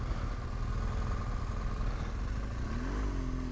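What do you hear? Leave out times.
A BMW R1200 GS Adventure's flat-twin engine is pulling at low speed over a rough, technical dirt trail.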